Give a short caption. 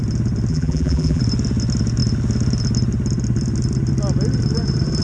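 Snowmobile engines running steadily at idle, heard close from the sled carrying the camera.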